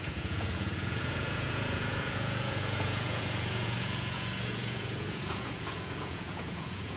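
A small engine running steadily. It grows louder about half a second in, holds through the middle and eases off over the last few seconds.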